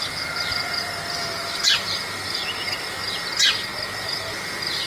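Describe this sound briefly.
Small birds chirping repeatedly.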